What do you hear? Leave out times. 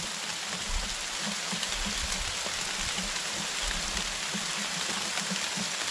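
Steady, even hiss of water, like rain on foliage.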